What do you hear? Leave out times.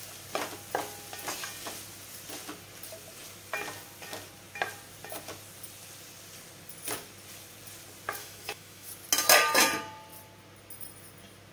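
Wooden spatula stirring mushrooms in a steel pot, knocking and scraping against the metal in a run of short clacks.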